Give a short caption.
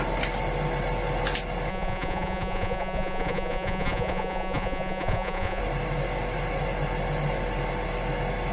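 Steady machinery hum in a boat's engine room, with a constant mid-pitched tone over a low drone.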